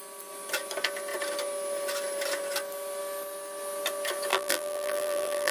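A forge fire burning under forced air: a steady mechanical whine from the air blower, with the burning fuel crackling and snapping at irregular moments, the loudest snaps around a second in and about four and a half seconds in.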